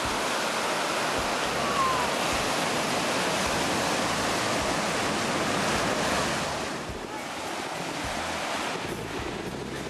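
Lake Superior waves breaking and washing up on a pebble shore, a steady surf, with wind buffeting the microphone. The surf drops a little in level about six and a half seconds in.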